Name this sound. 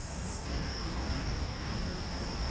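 whitewater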